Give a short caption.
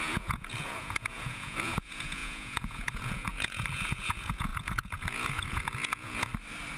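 Motocross dirt bike engine running hard under a rider, its revs rising and falling through the lap, heard through heavy wind buffeting on an onboard microphone.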